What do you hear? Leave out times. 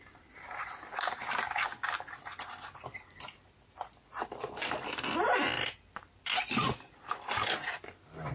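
Card and paper rustling, with a few sharp clicks and knocks from a metal Crop-A-Dile eyelet-setting punch being positioned and squeezed to set an eyelet through a journal cover.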